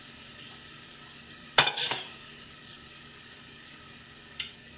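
A sharp clatter of tableware about two seconds in, with a few fainter clicks before and after.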